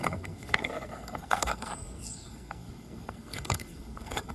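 Short clusters of clicks and scrapes, five or so, as an INGCO abrasive cutting disc and the metal flange nut are handled on an angle grinder's spindle.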